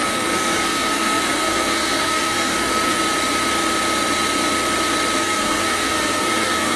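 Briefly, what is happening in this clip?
Small DC motor of a homemade toy borewell drilling rig whining steadily as it turns the threaded-rod drill down into wet mud.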